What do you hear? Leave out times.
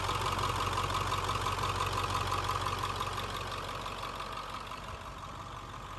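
1997 International 3800 school bus's diesel engine idling steadily, heard close with the hood open.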